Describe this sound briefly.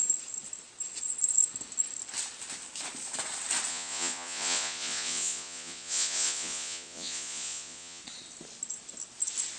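A kitten and a husky-shepherd puppy play-wrestling on carpet.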